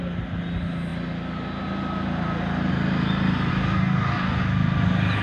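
A vehicle engine running steadily, growing louder from about two seconds in.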